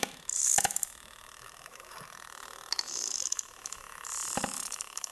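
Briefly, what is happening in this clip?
Sperm whale clicks heard underwater.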